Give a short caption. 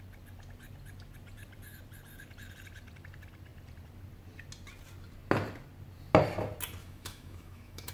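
Light clicks and taps of a phone display and small parts being handled on a desk.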